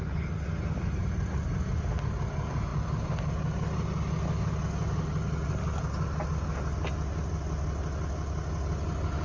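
A steady low rumble, with a few faint ticks about five and a half to six and a half seconds in.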